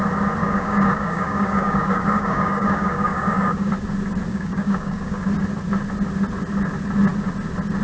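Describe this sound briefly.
ČKD class 742 diesel locomotive's six-cylinder engine running steadily while under way.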